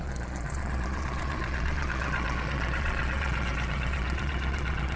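2016 Evinrude 250 E-TEC V6 two-stroke outboard and a Yamaha 9.9 high-thrust kicker outboard idling steadily together, their lower units in test barrels of water.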